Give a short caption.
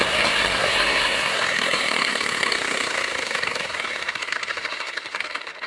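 3D-printed compressed-air engine with a BB-ball valve.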